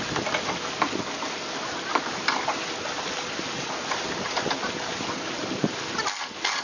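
Steady hiss of wind and choppy lake water, with scattered light clicks and knocks. The sound dips briefly near the end.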